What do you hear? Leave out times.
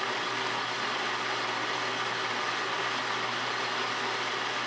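Metal lathe running with a steady mechanical drone and hum during a facing cut.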